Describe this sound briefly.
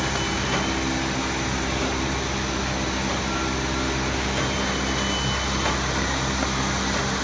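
Single-facer corrugated paperboard production line running steadily: a dense, even machine noise with several steady low hums.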